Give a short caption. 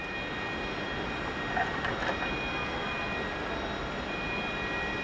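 Steady assembly-line machinery hum in a car factory hall.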